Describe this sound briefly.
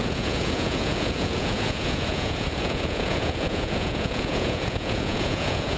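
Loud, steady rush of airflow buffeting the microphone of a camera mounted on a hang glider's wing in flight.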